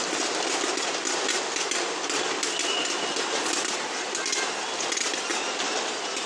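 Ground-fired fireworks crackling and popping: a rapid, irregular run of sharp cracks over a steady hiss.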